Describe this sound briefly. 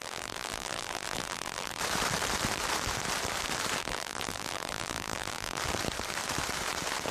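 Heavy rain falling steadily.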